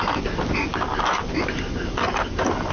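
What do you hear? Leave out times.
Scattered small clicks, taps and scrapes of hand work as the bolts of a motorcycle's batwing fairing are fitted, with no steady rhythm.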